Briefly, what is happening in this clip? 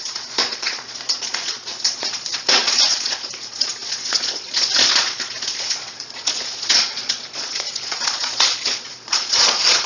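Clear plastic wrap, packing tape and brown paper crinkling and tearing as a heavily taped parcel is unwrapped by hand, in a dense run of irregular crackles.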